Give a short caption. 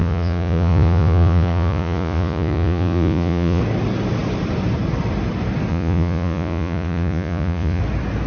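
Steady background rumble of a large exhibition hall.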